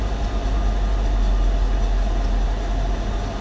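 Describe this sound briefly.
Steady low rumble with an even hiss over it and no distinct events.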